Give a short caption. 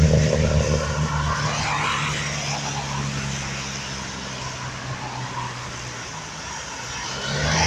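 Cars passing one after another on a rain-wet road, each pass a swell and fade of tyre hiss, about five in all.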